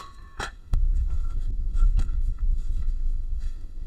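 Metal frying-pan ground pod ringing briefly with a clink as the gimbal head knocks against it, then a sharp click about a second in and faint scraping ticks as the head is screwed onto the pan.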